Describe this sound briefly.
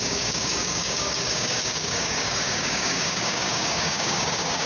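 Gasoline pump dispensing fuel: a steady rushing hiss of fuel flow with the dispenser's running hum.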